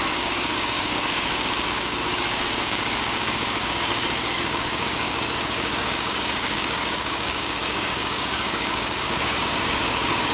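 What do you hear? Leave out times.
Sawmill bandsaw machinery running steadily, a continuous mechanical drone with a high hiss over it.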